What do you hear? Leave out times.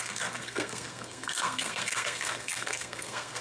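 Miniature pinschers crunching dry Cheerios off a hard floor: a dense run of irregular crunches and small clicks.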